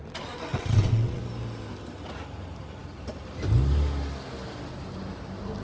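Car engines in street traffic: two short low engine surges as cars pull away, about a second in and again just before four seconds, then a steady engine hum that builds near the end as another car comes closer.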